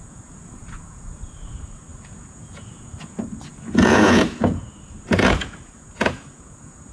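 Steady high insect buzz, with two short scraping rushes about three and a half and five seconds in and a single knock soon after: handling noises at a pickup's tailgate.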